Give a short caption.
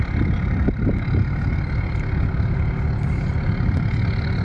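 An engine running steadily at idle, a low continuous rumble, with scattered small clicks over it.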